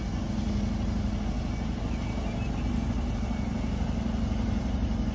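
Large crawler bulldozer's diesel engine running steadily, a constant low drone with a fine rapid pulse.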